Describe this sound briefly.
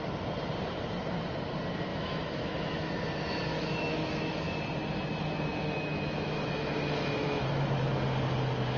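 Twin Pratt & Whitney PW2000-series turbofans of a Boeing 757-200 at taxi power: a steady jet whine over rumbling noise.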